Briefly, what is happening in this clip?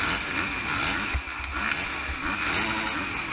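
A start line of motocross bikes revving together, with many engine notes rising and falling at once.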